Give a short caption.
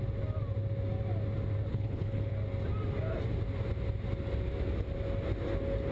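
Steady drone of a C-130 Hercules's turboprop engines heard inside the cargo hold.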